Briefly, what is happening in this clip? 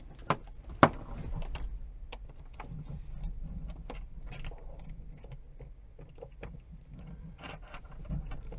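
Small metal clicks and scrapes of a small screwdriver driving screws into a metal mixer tap while the tap is handled.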